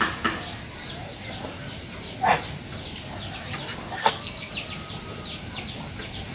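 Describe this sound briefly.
Domestic geese giving about seven short honks, scattered and spaced apart, over a steady background of many small high chirps.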